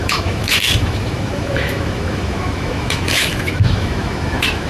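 Kitchen knife cutting chunks off a peeled taro corm held in the hand, with no chopping board: about half a dozen short, crisp cuts at irregular intervals.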